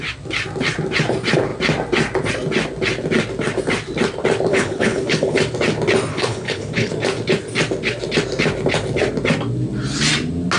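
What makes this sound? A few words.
stirring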